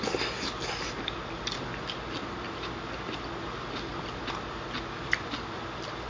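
Close-up eating sounds: a short slurp as a bite of stir-fried pork and pea shoots is drawn in near the start, then chewing, with scattered light clicks of chopsticks against the rice bowl, one a little sharper about five seconds in.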